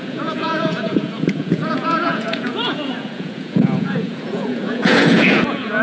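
Pitch-side sound of a football match: faint shouts from players on the pitch, a sharp thud about three and a half seconds in, and a louder rushing burst about half a second long near the end.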